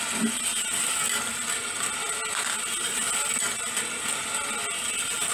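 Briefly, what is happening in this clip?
A small brass-wire marble machine running: a steady whir from its little electric motor and marbles rolling on brass rails.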